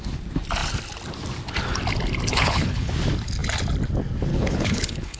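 Wind buffeting the microphone in a heavy, uneven rumble, with several short bursts of splashing water.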